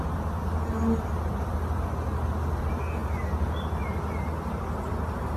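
Steady buzzing hum of a large honeybee swarm, thousands of bees on a sheet marching into their new hive.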